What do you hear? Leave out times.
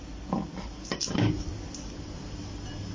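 Scattered light clicks and knocks of a non-stick frying pan being handled on a glass-top hob.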